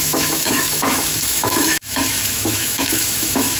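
Onion, garlic and chillies frying in ghee in a non-stick pan, sizzling steadily as a wooden spatula stirs them, the spatula scraping and tapping the pan about three times a second. The sound drops out briefly about halfway.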